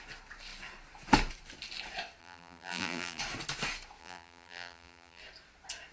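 A shipping box being handled and opened on a table: a sharp knock about one and a half seconds in, then rustling and scraping of the packaging, and another knock near the end.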